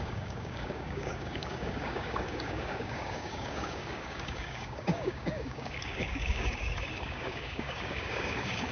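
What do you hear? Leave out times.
Small waves lapping and washing around rocks at the water's edge, a steady low splashing with small scattered ticks.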